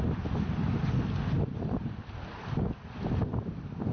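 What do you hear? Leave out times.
Storm-surge waves on the flooded Elbe splashing against a quay edge, with strong wind buffeting the microphone.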